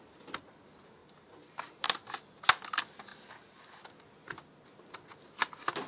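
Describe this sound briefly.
Plastic case of a Toshiba P50 laptop being pried apart with a plastic pry tool and handled: an irregular scatter of sharp clicks, snaps and taps.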